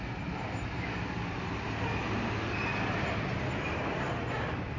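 Diesel engine of a container tractor-trailer running as the truck drives slowly past close by, a steady low rumble with traffic noise behind it.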